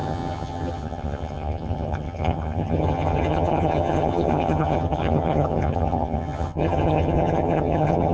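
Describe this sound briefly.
Muffled underwater sound picked up through an action camera's waterproof housing: scuba regulator exhaust bubbles gurgling in irregular swells, with scattered clicks and knocks.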